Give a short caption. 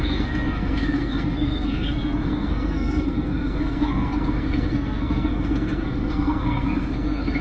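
A steady low hum runs throughout, with faint scattered bird chirps and coos over it.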